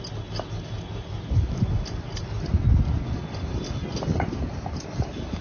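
Wooden rolling pin (belan) rolling dough out on a marble rolling board, a soft low rumble that swells with the strokes, with faint clinking of bangles on the wrists.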